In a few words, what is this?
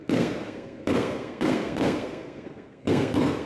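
fireworks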